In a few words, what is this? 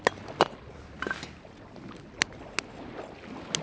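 campfire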